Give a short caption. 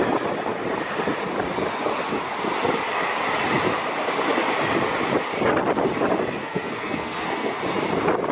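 Electric-locomotive-hauled container freight train running through the station at speed.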